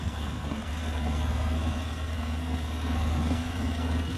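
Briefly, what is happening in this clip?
Kubota tractor's diesel engine running steadily.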